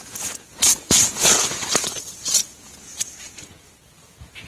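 Small digging shovel cutting into turf and soil: several short, scraping strikes in the first three seconds, then only faint rustling.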